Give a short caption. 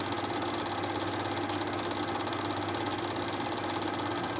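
Film projector running with a steady mechanical whir.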